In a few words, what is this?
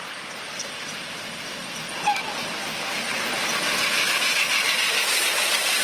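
steam train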